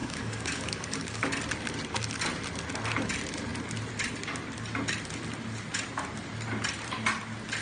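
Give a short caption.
Horizontal pillow-pack flow-wrap machine running: a low steady hum that swells and fades at a regular pace, with continuous rapid clicking and clattering from its mechanism.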